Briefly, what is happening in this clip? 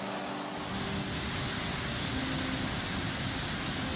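Steady roar of rushing, churning water.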